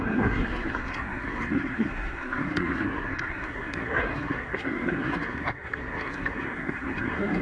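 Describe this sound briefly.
Muffled underwater rush of moving water, with irregular low surges and rumbles as the water and the swimmer move around the microphone.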